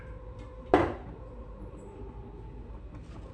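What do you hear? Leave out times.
Steel kitchen vessels and utensils being handled and set down.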